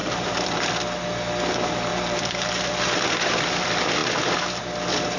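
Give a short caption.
Motorized duck-plucking machine running steadily, stripping feathers off a duck held against it. The rushing noise swells each time the bird is pressed into the spinning pickers, several times over.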